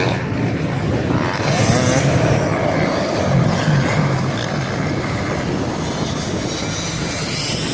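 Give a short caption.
Motocross dirt bikes racing, several engines revving hard and rising and falling with the throttle.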